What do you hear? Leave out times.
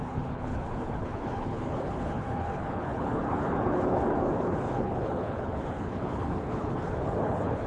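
Jet engines of an Airbus A330-223 airliner running, its two Pratt & Whitney PW4000-series turbofans giving a steady rough noise with a few held hum tones, the noise swelling and fading several times.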